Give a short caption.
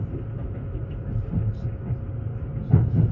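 Haruka limited express train running at speed, heard inside the carriage.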